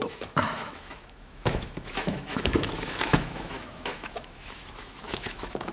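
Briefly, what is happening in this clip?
Clear plastic pocket pages of a ring-binder album being handled and turned one after another, crinkling and rustling in irregular bursts.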